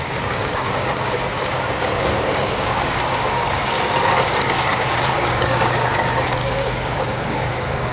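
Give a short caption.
LGB garden-scale model trains running on outdoor track.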